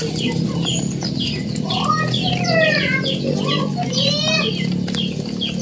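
Birds chirping and calling over and over in short, high, falling notes, with a few lower calls mixed in, over a steady low hum.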